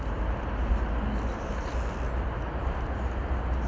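Steady outdoor background noise: a low rumble with an even hiss over it, and a few faint clicks.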